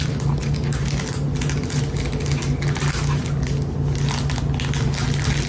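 Puppies chewing and pawing at a soft fabric activity cube toy, its crinkly material rustling and crackling irregularly, over a steady low hum.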